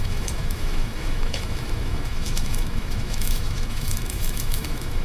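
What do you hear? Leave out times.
Small metal and glass jewelry parts clinking and rattling as a charm bracelet with dangling glass leaf beads, metal flowers and jump rings is handled.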